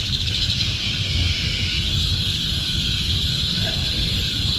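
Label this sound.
insects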